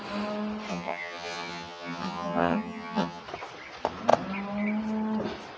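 Low mooing calls at a steady pitch, each about a second long, repeated three times about two seconds apart.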